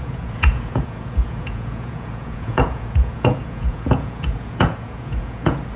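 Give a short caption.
A wooden rolling pin rolling out a small disc of bao dough on a silicone baking mat, giving about ten sharp clicks at uneven spacing as it is pushed back and forth.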